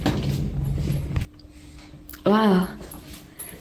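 A short wordless human vocal sound, rising and then falling in pitch over about half a second, about halfway through. Before it, for the first second and a half, there is a low hum with handling noise.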